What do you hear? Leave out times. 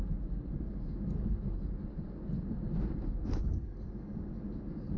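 Steady low rumble of a vehicle driving on the road, with a few faint clicks and knocks now and then.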